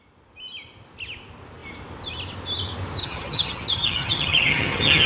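Birds chirping in a rapid series of short, falling calls over a low steady outdoor hum, fading in from silence and growing louder.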